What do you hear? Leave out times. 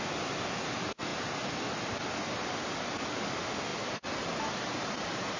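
Floodwater rushing fast down a street: a steady, even rush of water, broken by several brief silent gaps.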